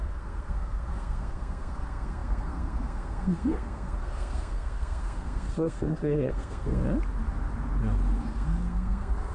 Weetfeld, Hamm, Germany - Weetfeld earth in Berlin...
We are visiting here an environmental memorial so to say. The drone of the motorway hangs in the air. On invitation of the Weetfeld Citizens Organisation in 2000, Dieter Wiefelspitz, a Member of Parliament had taken a sample of Weetfeld earth here and took it with him to Berlin. An art project in the Parliament there gathers earth and local stories from all over the country. “This way, we could saved at least one small part of Weetfeld earth …”, Rudi and Stefan say ironically.
An einem Mahnmahl des Landschaftsschutzes…
“Citizen Association Against the Destruction of the Weetfeld Environment”
(Bürgergemeinschaft gegen die Zerstörung der Weetfelder Landschaft)